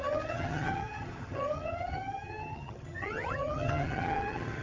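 Fire engine siren wailing: each rise in pitch breaks off sharply and starts again about every two seconds, over a low rumble.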